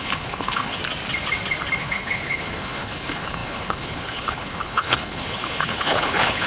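Tropical forest ambience: a steady high insect drone, a short run of faint bird chirps between about one and a half and two and a half seconds in, and scattered soft clicks and rustles.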